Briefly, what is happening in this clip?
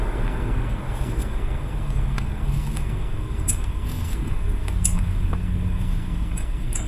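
Carving knife slicing small chips from a jelutong block in short, crisp cuts.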